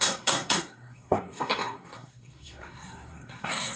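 Hammer striking metal on the hub of a spoked motorcycle rear wheel: four quick sharp blows in the first second, then two lighter knocks. A short metallic rattle near the end.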